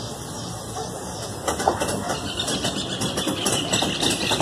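Metal hook and fittings of a cargo strap clicking and rattling as they are handled and the strap is pulled tight. The clicks are irregular, start about two seconds in and grow busier towards the end.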